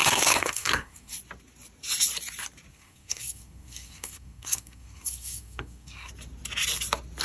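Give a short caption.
Plastic-wrapped sticker packs and paper sticker sheets rustling and crinkling as they are handled and slid into a clear plastic zipper pouch.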